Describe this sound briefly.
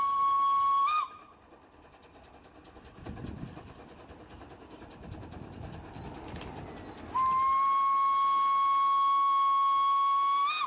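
Narrow-gauge steam locomotive's whistle sounding three long, steady blasts.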